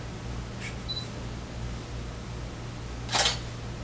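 A camera taking a photo: a short high beep about a second in, then one sharp shutter click near the end.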